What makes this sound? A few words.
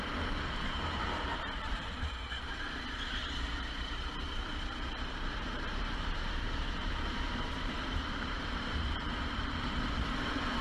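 go-kart engine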